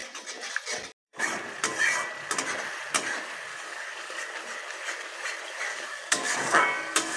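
Metal spatula scraping and clattering against a metal kadai while stirring a spiced yogurt masala, which sizzles in oil over a low flame. There is a short break about a second in.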